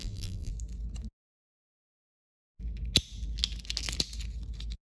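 Close-up handling of a tiny plastic doll accessory: fingernails clicking and scratching on the plastic, in two short stretches with a silent gap between. The second stretch holds a few sharp clicks.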